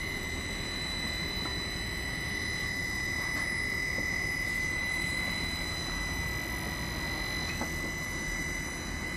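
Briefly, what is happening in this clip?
Handheld roof seam welding machine running on a standing-seam metal roof: a steady high-pitched whine over a low rumble.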